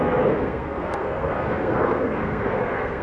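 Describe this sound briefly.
Airbus A320-232 climbing out after takeoff, its two IAE V2500 turbofans at climb thrust heard from the ground: a steady rush of jet noise that slowly grows quieter as the aircraft draws away.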